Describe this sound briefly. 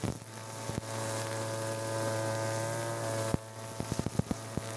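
Backpack TB43 two-stroke brush cutter running at cutting speed, its trimmer head whipping 2.4 mm nylon line through grass with a steady hiss.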